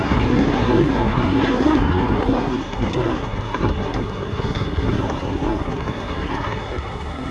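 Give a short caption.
Dirt bike engine running hard, heard from on the bike, its pitch rising and falling continuously as the throttle is worked along a rough single-track trail.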